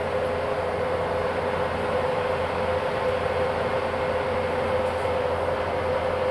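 Steady road and engine noise inside the cabin of a vehicle travelling at speed on a highway: a constant rushing noise with an unchanging hum.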